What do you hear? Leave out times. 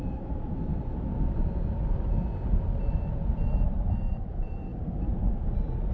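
Airflow rushing over a hang glider's wing-mounted camera microphone in flight, a steady deep wind roar. Over it runs a steady whistling tone that wavers slightly in pitch, with faint short high beeps now and then.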